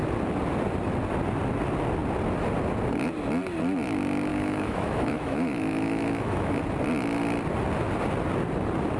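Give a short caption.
A single-cylinder dirt motorcycle riding at road speed, its engine running under heavy wind rush on the microphone.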